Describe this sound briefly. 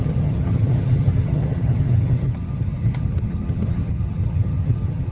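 Steady low rumble inside the cabin of a Bombardier CRJ900 rolling along the runway and taxiway just after landing: its wheels run on the pavement and its rear-mounted CF34 turbofans run.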